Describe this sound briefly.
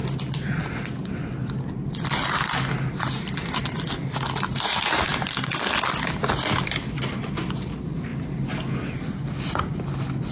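Paper wrappers of 1991 Donruss baseball card packs being torn open and crinkled.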